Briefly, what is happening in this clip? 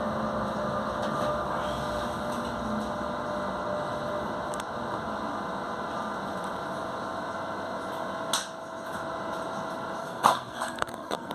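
Inside a Renfe Series 447 electric multiple unit slowing through a station.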